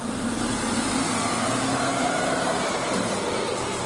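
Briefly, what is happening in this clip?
Diesel engine of a truck-mounted concrete pump running as the truck drives slowly and manoeuvres on a street: a steady low engine drone under a wash of road noise.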